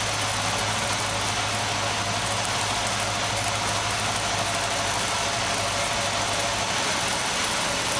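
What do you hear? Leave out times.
Cessna 150's four-cylinder Continental O-200 engine and propeller running at reduced power on the landing approach, heard inside the cabin over steady airflow noise.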